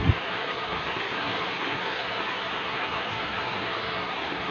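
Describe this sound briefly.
Shallow river water rushing steadily over stones as a fishing tarpaulin is dragged through it.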